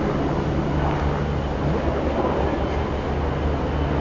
Danube, Budapest, Hungary - (-197) Air Races
Recording of Budapest Air races.
Recorded with Zoom H2n